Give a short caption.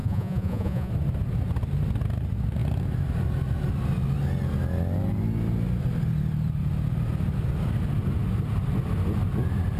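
A long column of motorcycles of mixed kinds, cruisers and sport-tourers among them, riding past in a dense, steady stream of engine sound, with a few engines revving up and dropping back now and then.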